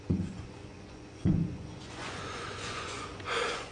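Two sharp knocks, the second louder, as a homemade measuring tool's welded square steel-tube slider is handled, then a soft breathy hiss that swells near the end.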